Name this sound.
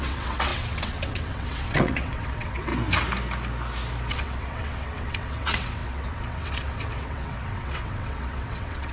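nuts and washers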